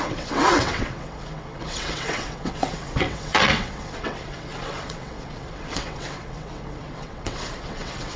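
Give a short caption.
A large cylindrical cardboard box rubbing and scraping as it is tipped over and turned upside down on a table.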